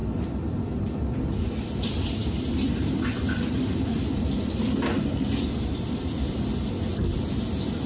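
Kitchen tap turned on about a second in and running into the sink as hands are washed, with a dull knock late on.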